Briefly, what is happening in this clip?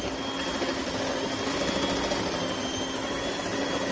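Electric stand mixer running with its dough hook kneading bread dough in a stainless steel bowl.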